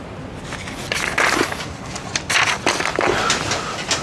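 Rustling of clothing and paper, shuffling footsteps and a few sharp knocks as people grapple at close quarters in a sudden scuffle. The loudest knock comes about two and a half seconds in.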